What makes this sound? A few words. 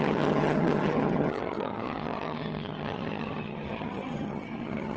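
jet aircraft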